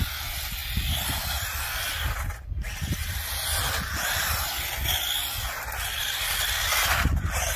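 Losi Mini T 2.0 1/18-scale RC truck with its 280 brushed electric motor driven at full power across concrete: a steady hissing whir of motor and tyres on the rough surface. The sound breaks off briefly about three seconds in.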